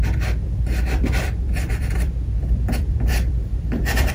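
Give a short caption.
Soft pastel stick being dabbed and stroked over paper in many short, scratchy strokes.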